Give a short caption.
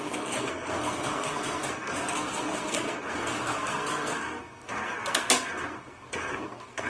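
Cutting plotter running as its blade carriage traces a family-crest outline on a stencil sheet, its motors whirring with shifting pitch as the head changes direction.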